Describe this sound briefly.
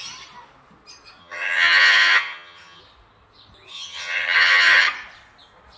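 Parrot squawking.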